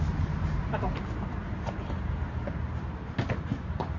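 A few scattered sharp taps of a runner's feet striking stone paving, two of them close together near the end, over a steady low outdoor background noise. A brief chirp-like sound comes about a second in.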